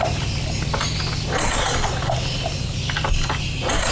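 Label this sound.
motorcycle kick start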